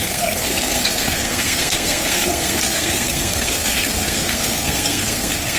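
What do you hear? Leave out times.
Heavy rain falling steadily, with many sharp ticks of drops striking close by.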